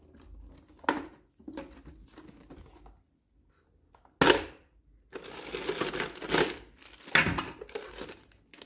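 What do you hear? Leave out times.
Clear plastic packaging bag crinkling and rustling as it is pulled open and off a hard plastic toy popcorn bucket.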